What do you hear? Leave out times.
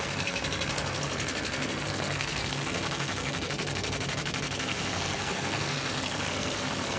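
Industrial laser engraving system running while its beam etches a chalkboard panel: a steady machine hum with low tones under a loud hiss, and a fast, fine crackle throughout.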